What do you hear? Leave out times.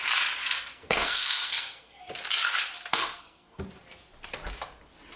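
Kitchen handling noises: a string of short rattles and clatters, with a few dull thuds as cabinet and refrigerator doors are opened and closed.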